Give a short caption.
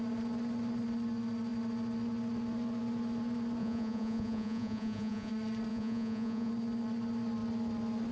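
Multirotor drone's electric motors and propellers humming steadily, heard from the drone's onboard camera: one strong low tone with overtones, at a nearly constant pitch.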